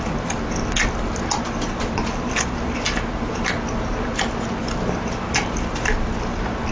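A person eating with chopsticks close to the microphone: scattered sharp clicks and smacks, roughly two a second at an irregular pace, over a faint steady hum.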